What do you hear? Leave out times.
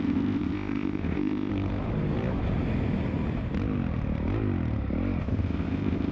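Motocross dirt bike engine being ridden, its pitch rising and falling again and again as the throttle opens and closes and the gears change.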